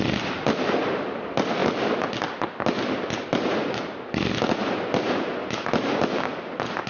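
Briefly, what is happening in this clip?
Fireworks display firing rapidly.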